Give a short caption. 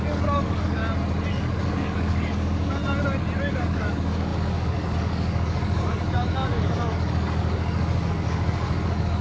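John Deere 5050D tractor's three-cylinder turbo diesel running steadily at working revs under the load of a 7-foot rotavator, its note holding without dropping.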